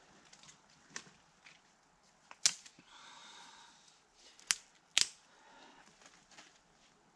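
Dry kindling being handled and snapped at a fire pit: a few sharp snaps, the loudest about two and a half seconds in and two close together about four and a half seconds in, with a short scraping rasp just after the first loud one.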